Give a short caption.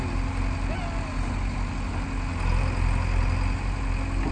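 JCB 3DX backhoe loader's diesel engine running steadily with a low drone.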